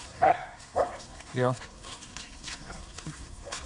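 A dog barking twice in quick succession, short sharp barks about half a second apart.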